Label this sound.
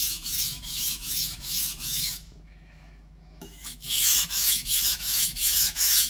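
knife sharpening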